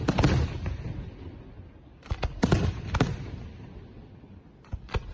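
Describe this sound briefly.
Ferraro Fireworks aerial shells bursting in the night sky.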